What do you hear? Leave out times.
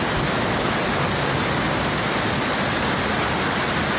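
Waterfall's steady rush of falling water, an even hiss.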